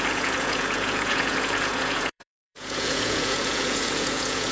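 Potatoes and mushrooms frying in oil in a pan: a steady, even sizzle. It cuts out completely for a moment about halfway through, then resumes.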